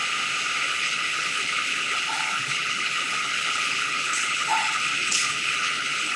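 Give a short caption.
Steady hiss of room tone and microphone noise.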